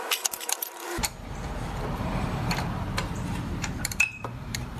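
Hand tools clicking and clinking against metal as the S&S Short E carburetor's mounting bolts are unscrewed on a Harley Shovelhead. There are scattered sharp clicks and a short metallic ping about four seconds in, over a steady low hum that starts about a second in.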